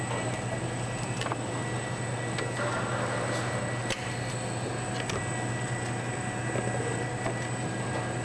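Tomato sorter-sizer's cup conveyor running: a steady low machine hum with a thin high whine and scattered clicks and clacks from the moving cups.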